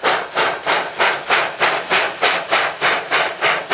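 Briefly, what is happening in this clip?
Class 25NC two-cylinder steam locomotive working hard under load.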